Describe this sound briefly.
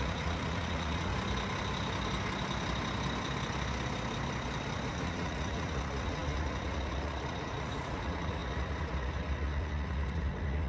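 Mack Quantum truck's diesel engine idling steadily.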